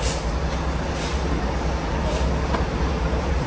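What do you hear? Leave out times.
Diesel coach bus running at close range as it creeps slowly past, a steady low rumble.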